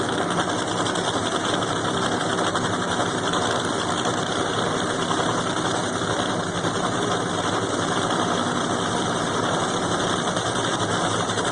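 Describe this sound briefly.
Funny cars' supercharged nitro V8 engines idling, a loud, steady, lumpy rumble.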